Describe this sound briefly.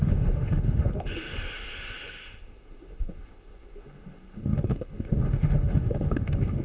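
Scuba diver breathing through a regulator underwater: a hissing inhale.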